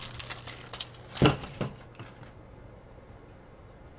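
Dashcam parts and cables being picked up and moved on a tabletop: a quick run of light clicks and rustles for about two seconds, with one louder knock about one and a half seconds in, then only a faint low hum.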